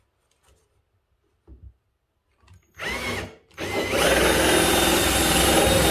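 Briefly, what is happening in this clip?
Electric drill boring into wood: a short burst.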